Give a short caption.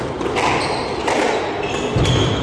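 Squash rally: repeated sharp hits of the ball off rackets and the court walls, echoing in the enclosed court, with brief high squeaks of court shoes on the wooden floor.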